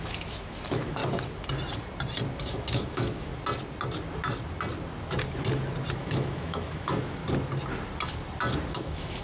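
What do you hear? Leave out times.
A metal ladle scraping and clanking against a steel wok as mantis shrimp are stir-fried, over a steady hiss.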